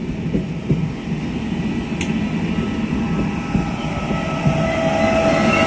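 Passenger train of double-deck coaches rolling slowly past a platform, its wheels rumbling and knocking over the track. Near the end the electric locomotive draws level, and it gets louder with a steady whine.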